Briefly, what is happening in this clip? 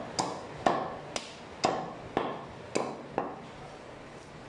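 Heavy meat cleaver chopping goat meat on a round wooden block.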